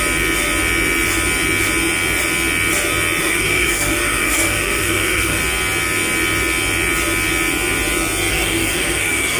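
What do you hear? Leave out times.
Electric hair clipper buzzing steadily as it cuts hair along the temple and sideburn.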